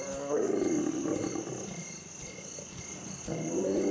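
Lions growling, in two long rumbling bouts, at a kill. Crickets chirp steadily in the background.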